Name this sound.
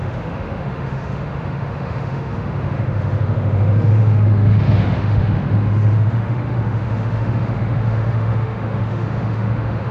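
vehicle engine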